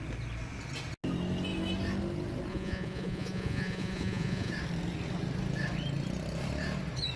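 Street traffic: vehicle engines running steadily, cars and motorcycles, with a short break about half a second in. Faint high chirps come through about once a second.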